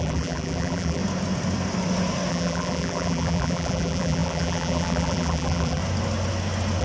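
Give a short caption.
Kubota combine harvester running steadily as it cuts standing rice, a continuous engine drone with a low hum.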